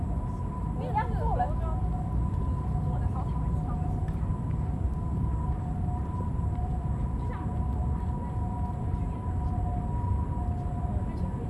大安森林公園, 大安區 Taipei City - in the Park
in the Park, Traffic noise
Zoom H2n MS+XY